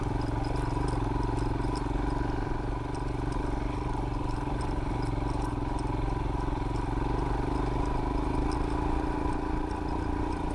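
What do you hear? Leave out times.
Royal Enfield Himalayan's single-cylinder engine running steadily as the motorcycle is ridden along a dirt trail, with light ticks and rattles over it.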